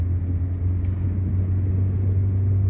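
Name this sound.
car engine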